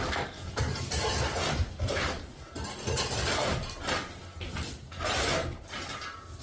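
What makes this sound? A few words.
shovel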